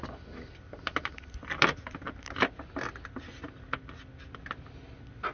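Irregular clicks and light clatter of parts and tools being handled in a car's engine bay while it is put back together after a spark plug change, with the loudest knocks about two seconds in.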